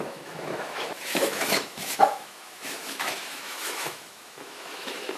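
Soft, irregular rustling of cloth as clothes are handled and laid into a fabric-lined suitcase.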